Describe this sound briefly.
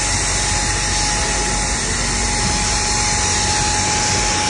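Handheld electric paint sprayer running steadily, a constant motor whine over the hiss of the liquid wrap coating being atomised onto a car's body panel.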